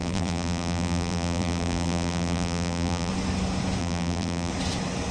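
Cabin noise inside a Bombardier CRJ900 regional jet while it taxis: an even rush of engine and air noise from its rear-mounted turbofans, with a steady low hum running through it.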